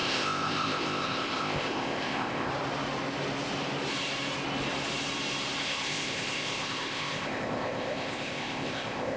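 Sawmill machinery running: a steady electrical hum under a loud, even mechanical noise from the conveyors and carriage equipment.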